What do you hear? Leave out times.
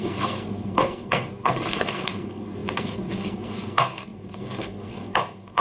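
Metal spoon stirring and mashing a moist tuna köfte mixture in a plastic bowl.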